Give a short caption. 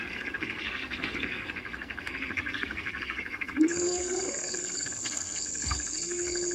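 Forest night ambience.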